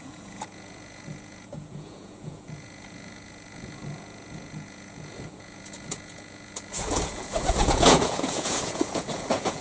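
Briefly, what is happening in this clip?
Rock pigeons cooing softly in a small room.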